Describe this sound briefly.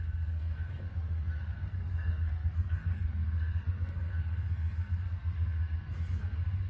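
Norfolk Southern track geometry train, a diesel locomotive hauling inspection cars, running away from the listener with a steady low rumble that eases slightly as it recedes.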